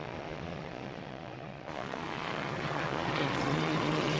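Airliner engines running, a rumble that changes abruptly about two seconds in and then grows louder, with a steady multi-tone engine hum building toward the end.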